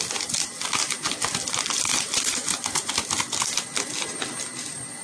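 A small paper sachet of vanillin crinkling as it is handled and tipped to pour, a run of small crackles that thins out and fades over the last second or so.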